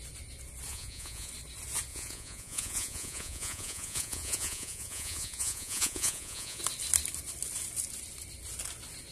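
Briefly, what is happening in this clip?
Plastic packaging being torn open and handled.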